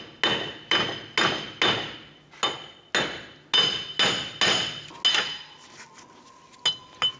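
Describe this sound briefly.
Hammer knocking the rusted front wheel hub and bearing assembly of a 2009 Chevrolet Impala loose from the steering knuckle.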